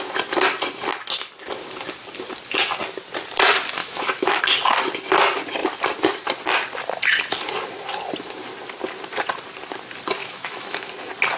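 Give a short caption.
Close-miked biting and chewing of crispy fried chicken: irregular sharp crunches and crackles of the breaded skin between moist chewing sounds.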